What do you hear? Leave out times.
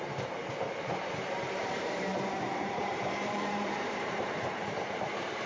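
Two coupled Class 320 electric multiple units pulling out and accelerating away.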